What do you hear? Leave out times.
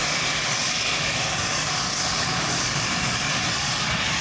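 Gulfstream business jet's two tail-mounted turbofan engines running at taxi power as it taxis, a steady rushing hiss with a thin high-pitched whine over it.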